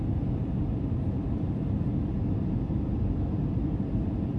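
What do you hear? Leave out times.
Airliner cabin noise on descent: a steady, loud low rumble of jet engines and airflow heard from inside the passenger cabin.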